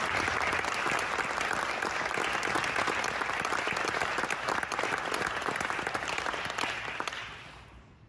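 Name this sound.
applause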